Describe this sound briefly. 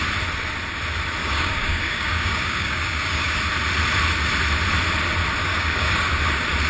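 Wind buffeting the camera's microphone at speed, a steady low rumble, under a continuous hiss of sliding fast straight down packed, groomed snow.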